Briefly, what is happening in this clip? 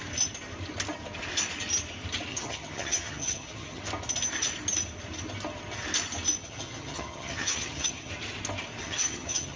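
Automatic syrup bottle washing, filling and sealing line running: a quick, uneven run of sharp mechanical clacks and clinks over a steady machine hum.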